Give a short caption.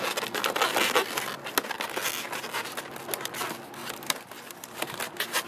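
Latex twisting balloons squeaking and rubbing against each other as a long balloon is wrapped and twisted around a balloon sculpture: a quick run of short squeaks and scrapes.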